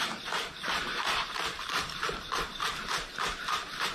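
Chef's knife slicing scallions on a wooden cutting board: a steady run of knife taps on the board, about three a second.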